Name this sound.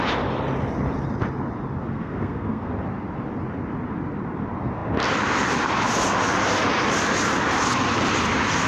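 traffic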